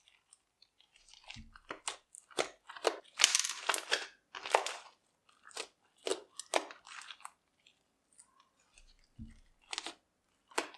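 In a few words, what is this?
slime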